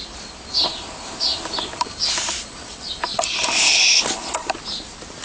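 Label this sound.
bird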